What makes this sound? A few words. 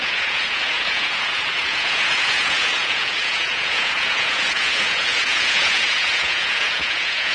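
sea waves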